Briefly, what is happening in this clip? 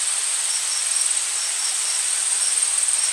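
Insects chirping in a steady chorus.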